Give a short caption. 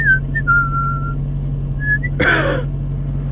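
A person whistling a few casual notes, with one quick upward slide.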